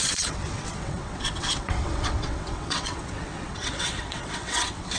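Masking tape being lifted and peeled off a painted plastic model kit, with faint rustling and scratching of tape and tool on the plastic and a sharp click about three seconds in.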